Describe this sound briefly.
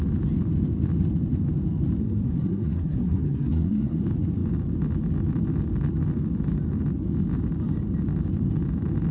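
Jet airliner heard from inside the cabin during its takeoff run: engines and runway roll make a loud, steady low rumble that holds even throughout.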